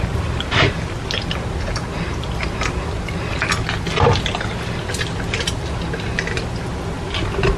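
Wet, squishy handling of a raw, oiled whole chicken as a metal rotisserie spit is worked through it. Scattered light clicks run through, with a sharper tap about half a second in and the loudest near four seconds in.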